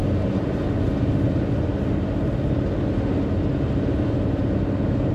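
Steady low road noise inside a moving car's cabin on the highway.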